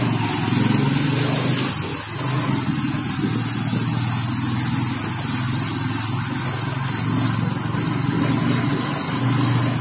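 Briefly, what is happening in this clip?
Small engine of a two-wheeler running steadily at low road speed, heard from the rider's seat.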